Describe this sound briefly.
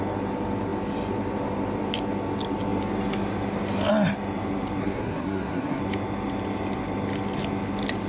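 Steady hum of a phone screen-separating machine running.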